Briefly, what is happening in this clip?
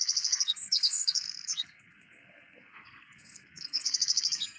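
Songbirds singing in rapid, high trilled phrases.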